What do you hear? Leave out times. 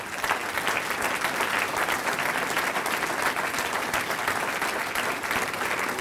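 Audience applauding.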